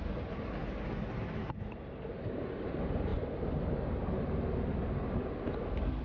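A fishing boat's engine running steadily, a continuous low drone.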